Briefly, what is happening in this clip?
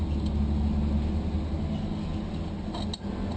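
Rambler race car's engine running hard at track speed, heard from inside the stripped cabin.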